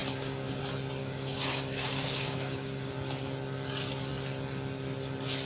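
Aluminium foil crinkling softly now and then as it is peeled open by hand, over a steady electrical hum.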